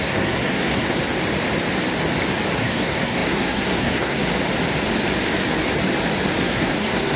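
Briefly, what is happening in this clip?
Steady rush of water falling down Chōji Falls, a partly frozen waterfall, as an even hiss.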